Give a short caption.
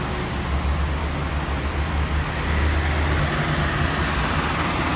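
Diesel engines of passing tractors running.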